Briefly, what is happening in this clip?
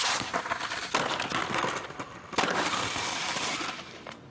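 Skateboard wheels rolling on pavement, broken by repeated sharp clacks and slams as the board hits the launch ramp and the ground during attempts and bails.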